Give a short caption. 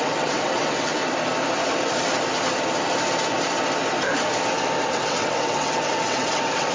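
Tractor engine running steadily while mowing, heard inside the cab, with a steady high whine from the running drive.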